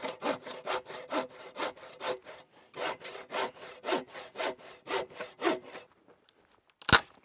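Bow saw cutting through a log with quick back-and-forth strokes, about four a second, the blade carrying a faint ringing tone. The sawing stops about five and a half seconds in, followed by a single sharp knock and some rustling.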